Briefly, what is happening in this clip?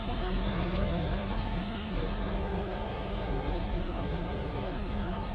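Steady multi-tone hum of a train standing at a station, with its on-board equipment running.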